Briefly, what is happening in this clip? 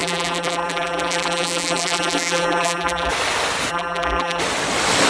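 Ocean surf.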